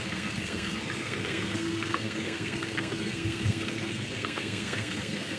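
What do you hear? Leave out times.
Pot of pork bone and vegetable soup at a rolling boil: steady bubbling with many small pops.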